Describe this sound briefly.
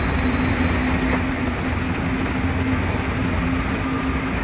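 JR West 223 series 2000 subseries electric train running at speed, heard from the driver's cab: a steady rumble of wheels on rail with a low motor hum and a faint high whine slowly rising in pitch.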